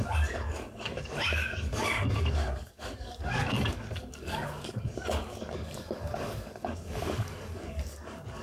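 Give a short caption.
Newborn puppies squealing and whimpering.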